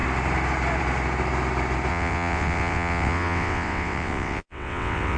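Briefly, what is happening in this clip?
New Holland 3630 tractor's three-cylinder diesel engine running under heavy load as the tractor, stuck in deep sand with a land leveller hitched on, strains to pull free.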